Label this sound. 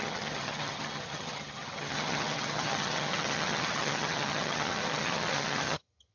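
rain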